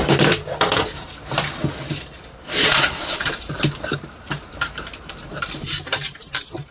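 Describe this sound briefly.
A ferret clambering over art supplies on a desk, knocking pencils, pens and a metal pencil tin and watercolour palette about: irregular clattering and rattling.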